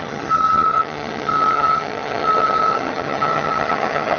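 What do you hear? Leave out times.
Heavy earthmoving machine running.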